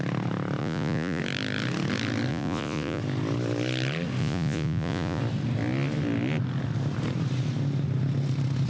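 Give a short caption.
Off-road race engines, quad bikes and enduro motorcycles, running continuously with a steady drone, their revs rising and falling now and then as machines go by.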